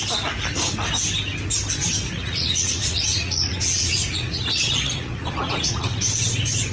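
Many small birds chirping in quick, overlapping short calls, over a low steady hum.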